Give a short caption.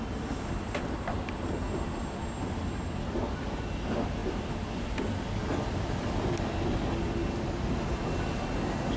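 Autorack freight train rolling away on the rails: a steady rumble of wheels on track with a few sharp clicks scattered through it.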